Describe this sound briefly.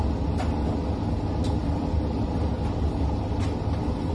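Hoover tumble dryer running with a steady low hum and a light tick now and then from the turning drum.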